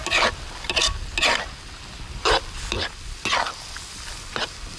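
A metal spatula scrapes and turns food in a large steel wok, with a scrape about every half second and a short pause midway, over a steady sizzle of frying.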